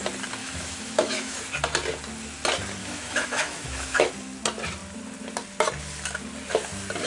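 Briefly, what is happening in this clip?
Crab pieces stir-frying in oil in a wok: a steady sizzle, with a metal spatula scraping and clanking against the wok at irregular moments as the crab is turned.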